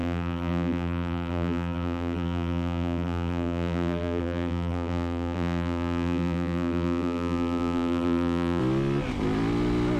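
2019 Yamaha YZ450FX dirt bike's single-cylinder four-stroke engine running at a steady trail speed, then revving higher as the bike accelerates hard over the last few seconds. There is a short dip near the end as it shifts up.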